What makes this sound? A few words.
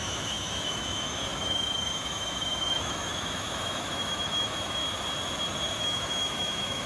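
jet engine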